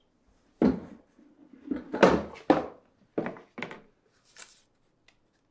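A gift box set down on a wooden table with a thump about half a second in, then knocks and paper rustling as the lid is taken off and the box handled open, ending in a brief crisp rustle of paper as a note is lifted out.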